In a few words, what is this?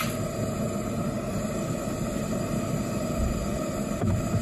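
camping stove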